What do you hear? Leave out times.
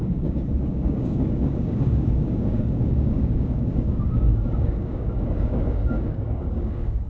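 Kintetsu 5800 series electric train running on the rail, heard from inside the car.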